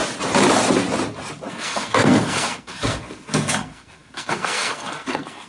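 Molded paper-pulp packaging and cardboard box scraping and rustling as the pulp insert is pulled out of the box, with one loud thump about two seconds in, then lighter handling of the pulp tray.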